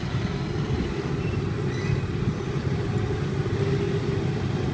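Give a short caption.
Small submersible electric water pump running in a tub of water: a steady low hum.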